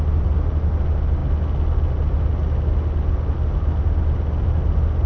Sound effects > Objects / House appliances
Air Conditioner 03
I placed a single Rode M5 microphone, connected to a Zoom H4n multitrack recorder, near the output vents of an air conditioner in my home. I then let the AC unit run from start to finish, that being what is heard in this recording. Finally, I used Audacity to normalize the audio and prepare it for sharing.
air, audacity, chill, conditioner, flow, large, movement, rattling, rode-m5, zoom-h4n